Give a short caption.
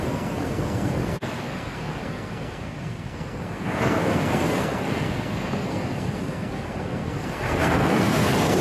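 Surf breaking on a beach.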